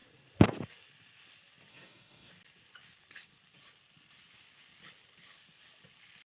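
Spatula stirring broccoli and potatoes in masala in a karahi, with faint sizzling and scraping, and one sharp knock of the spatula on the pan about half a second in.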